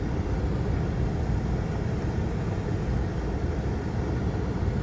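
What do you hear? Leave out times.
Car cabin noise while driving on a snow-covered road: a steady low rumble of engine and tyres.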